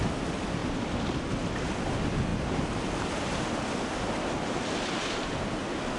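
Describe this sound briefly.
Rough surf breaking and rushing steadily, with wind buffeting the microphone.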